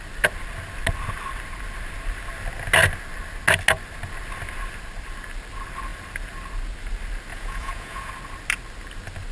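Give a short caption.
Mountain bike descending a dry dirt singletrack, heard from a body-mounted action camera.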